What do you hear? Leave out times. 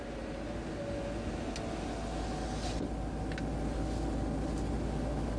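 A car driving: a steady low rumble of engine and road noise that slowly grows louder.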